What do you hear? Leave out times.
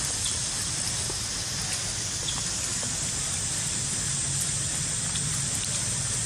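Steady outdoor background: a constant low rumble under a faint even hiss.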